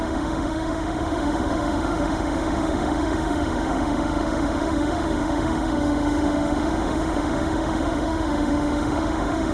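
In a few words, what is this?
engine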